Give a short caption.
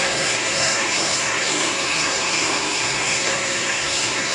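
Andis 5-speed electric dog clippers with a 10 blade running steadily, shaving off matted coat close to the skin.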